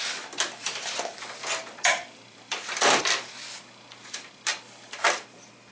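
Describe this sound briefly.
Handling noises.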